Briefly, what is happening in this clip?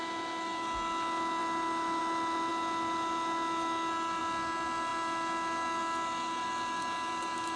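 Laboratory high-shear homogenizer running at steady speed in a beaker of white serum, its motor giving a loud, even whine at one fixed pitch.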